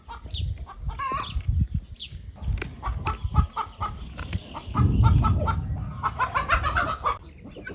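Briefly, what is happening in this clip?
Chickens clucking.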